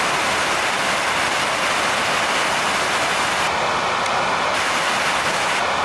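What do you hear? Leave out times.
Steady rushing of water from the rapids of the stream beside the path, an even hiss-like roar that does not change.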